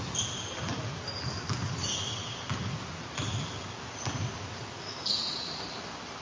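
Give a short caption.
Basketball game on a hardwood gym court: the ball bouncing on the floor and sneakers squeaking in short, high chirps, all echoing in the large hall.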